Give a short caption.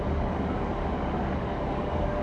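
A large container ship's engine and onboard machinery drone steadily as it passes close by: an even hum of several held tones over a low rumble.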